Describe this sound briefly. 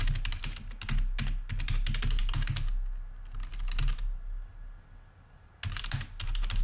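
Typing on a computer keyboard.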